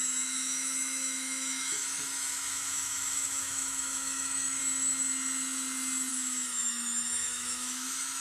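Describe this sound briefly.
Small corded rotary tool running at high speed with a steady whine while it drills small holes in a model ship's sail.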